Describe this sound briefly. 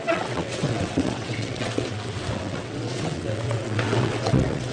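Background murmur of voices over a steady low hum, with a few short knocks.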